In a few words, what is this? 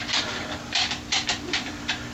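pliers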